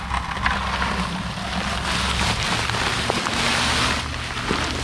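Dry concrete mix poured from a bag into a plastic bucket of water, a steady hiss with a few small clicks, starting suddenly just after the start.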